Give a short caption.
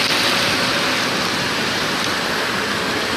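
Distant Aquila A211 light aircraft's propeller engine running as a faint steady drone under a louder, even hiss.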